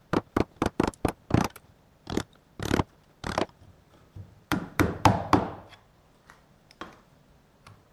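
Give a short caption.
Steel bench chisel being struck again and again, chopping waste out of a half-lap joint in hard maple.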